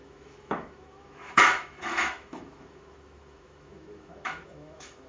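Metal cooking pots and a serving spoon knocking and clinking: about six short knocks, the loudest about one and a half seconds in.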